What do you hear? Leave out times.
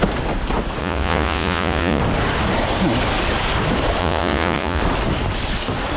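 Strong wind buffeting the microphone of a camera mounted on a sailing windsurf rig, with water rushing and splashing past the board over choppy water. The noise is loud and steady throughout.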